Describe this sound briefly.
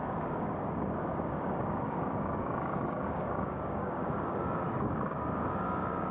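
Paramotor engine running under a steady rush of wind on the microphone.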